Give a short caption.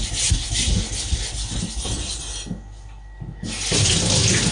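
Niolox steel nakiri blade stroked back and forth on a wet whetstone, a rhythmic wet scraping.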